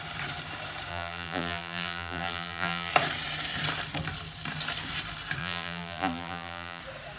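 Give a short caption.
Potato chunks frying in oil in a nonstick pan with a faint steady sizzle, turned with a spatula that scrapes and knocks against the pan several times.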